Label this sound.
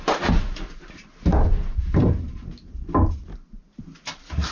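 wooden frame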